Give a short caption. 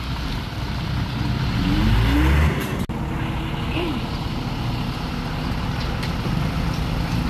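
Heavy diesel earthmoving machinery running steadily.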